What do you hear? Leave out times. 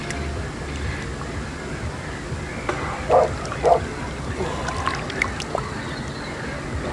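Small waves lapping against shore stones under a low steady hum.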